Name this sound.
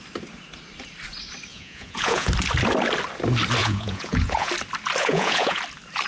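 fish splashing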